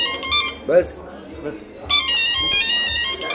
:jaramanah: :mazins sound gimmick: - twentysix